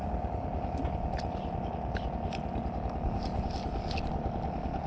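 Steady engine hum from a fishing boat over a low rumble, with scattered light clicks and ticks.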